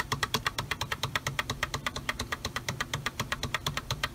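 Computer keyboard's F2 key tapped over and over in rapid, even clicks, about eight a second, to enter the Dell BIOS setup as the PC boots.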